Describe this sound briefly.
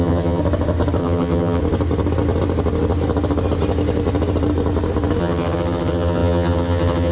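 A car engine running steadily, its pitch sagging slightly a few times.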